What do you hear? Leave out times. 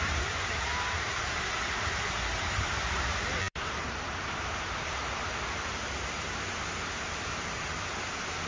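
Steady rush of water pouring down the walls of a 64-foot-high fountain.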